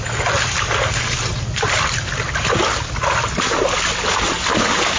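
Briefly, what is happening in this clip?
Pool water splashing and sloshing as a person swims, in uneven bursts with quieter stretches between.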